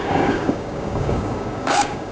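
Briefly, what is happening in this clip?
Cordless drill driving wood screws through an oak board into an MDF waste sheet, run in a few short spurts of the trigger.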